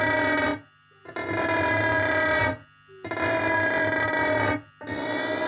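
Stratocaster-style electric guitar imitating a pig snoring: a rough, buzzing held note played in repeated drawn-out strokes of about a second and a half each, with short gaps between them, four times.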